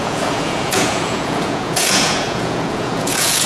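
A sheet of birchbark rustling and scraping as it is handled and bent on a wooden workbench, in three short strokes: a brief one about half a second in, a longer one midway, and another near the end.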